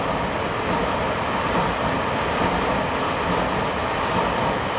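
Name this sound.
train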